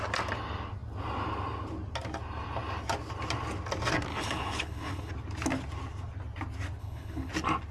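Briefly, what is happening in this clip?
Handling noises as a rubber intake coupler with hose clamps is worked by hand onto a cold-air-intake tube.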